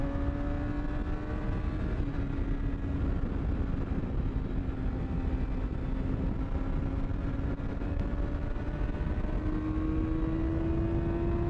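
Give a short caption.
Sport motorcycle engine running at road speed, heard from the rider's seat. Its note climbs under throttle and drops suddenly a couple of times at gear changes, over a heavy wind rumble on the microphone.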